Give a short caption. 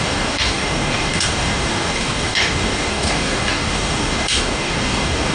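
Several sharp little clicks and taps, irregularly spaced, from a small screwdriver working on the plastic bogie of an O gauge model locomotive.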